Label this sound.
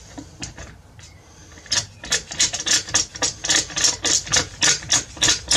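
wood rubbing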